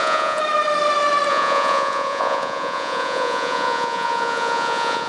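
Fire engine siren sounding one long tone that falls slowly and steadily in pitch.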